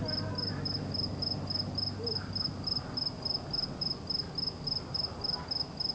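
A cricket chirping in an even rhythm, about four short high-pitched chirps a second. A faint low hum underneath fades out about two and a half seconds in.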